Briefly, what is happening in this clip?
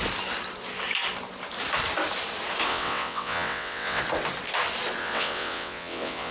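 A few soft footsteps and light knocks, with faint rustling, over quiet room tone.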